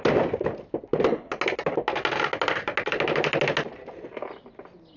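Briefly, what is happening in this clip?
Dismantling a concrete-filled wooden table: a rapid run of sharp knocks and thunks as wooden boards are struck and pried loose.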